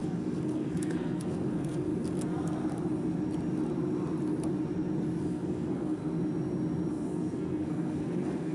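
Steady, loud machine hum with one strong low tone and a few weaker lower tones. Light clicks of a metal tool against the fiber connector fitting come about a half to two and a half seconds in and again near the end.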